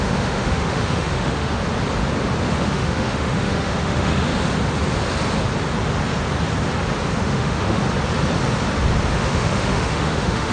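Ocean surf surging and breaking into a narrow rocky channel: a steady, continuous rush of churning white water.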